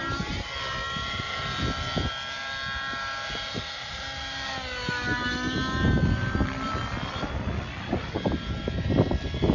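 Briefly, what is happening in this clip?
Synergy N7 nitro RC helicopter in flight, its engine and rotor note rising and falling in pitch as it is thrown through aerobatic manoeuvres.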